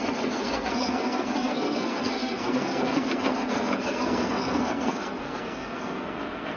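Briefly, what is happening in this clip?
Heavy diesel machinery running steadily.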